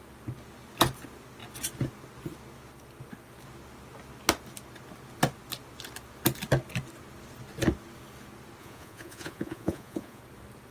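Cardboard box in plastic wrapping being handled and opened by hand: irregular sharp clicks, crackles and scrapes of cardboard, tape and plastic film.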